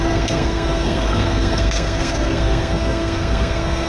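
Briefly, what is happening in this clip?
A few light clicks of steel tongs against the corn cobs and the clay pot as boiled cobs are lifted out of the water, over a steady background hiss and hum.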